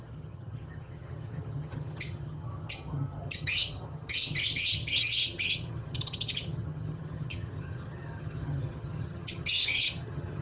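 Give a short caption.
A flock of caged lutino lovebirds calling: many sharp, high-pitched chirps and squawks.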